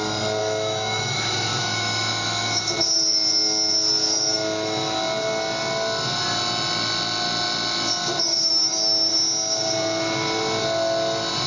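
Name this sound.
CNC mill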